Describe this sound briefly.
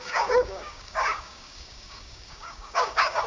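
Dogs barking in short bursts while playing together.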